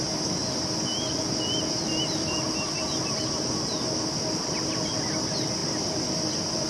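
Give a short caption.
Insects buzzing steadily at a high pitch, over a faint steady low hum.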